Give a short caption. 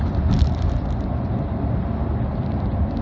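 Steady engine and tyre rumble heard from inside a moving V/Line Speedlink road coach cruising along at speed.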